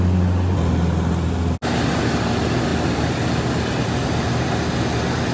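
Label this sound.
propeller plane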